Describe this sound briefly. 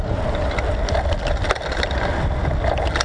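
Steady rumble and rattle of a mountain bike rolling over a rough road surface, picked up by a camera mounted on the bike, with scattered short knocks from bumps.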